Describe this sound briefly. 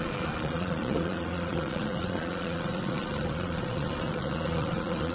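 Skiff outboard motor idling with a steady low hum.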